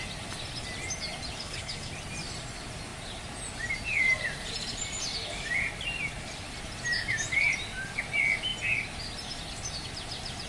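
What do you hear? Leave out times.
Birds chirping and calling on and off in short clusters, faint, over steady outdoor background noise.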